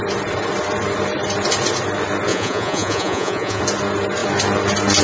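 Induction cooktop's cooling fan running with a steady hum, while cumin seeds and asafoetida sizzle in hot mustard oil in a pressure cooker, with a few light crackles, the sharpest near the end.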